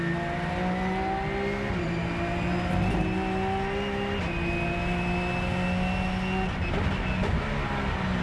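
Porsche 997 GT3 Cup's flat-six race engine heard from inside the cockpit, climbing in pitch under full throttle and upshifting about 1.5 seconds in and again near the middle. From about two-thirds of the way through, the pitch falls and shifts lower as the car slows.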